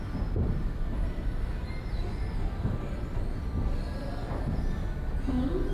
Zhunan Station, 苗栗縣竹南鎮 - Walk into the station
Walk into the station, Escalator